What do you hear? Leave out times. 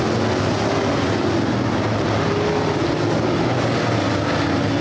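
A field of street stock race cars running together around a dirt oval. Many engines overlap in a loud, steady drone, their notes wavering up and down as the cars go around.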